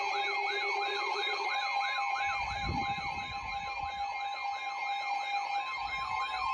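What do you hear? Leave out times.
Several NOAA weather alert radios alarming together for a shelter-in-place warning.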